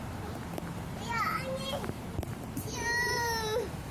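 A toddler's high-pitched squeals and vocal sounds: a few short bending calls, then one longer high call near the end, with a single sharp knock a little past the middle.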